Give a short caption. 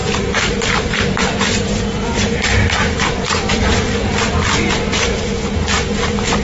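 Tarot cards being shuffled by hand: soft, irregular flicks and taps of the cards against each other, over a faint steady hum.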